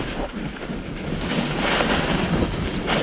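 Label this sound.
skis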